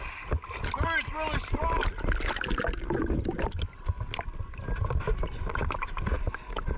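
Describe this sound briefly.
Sea water sloshing, gurgling and splashing around a waterproof action camera held at the surface and dipping underwater, with many small crackles and a low rumble.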